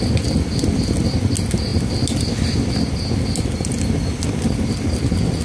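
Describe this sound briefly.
Wood fire burning: a soft low rustle of flames with scattered sharp crackles and pops, growing a little quieter.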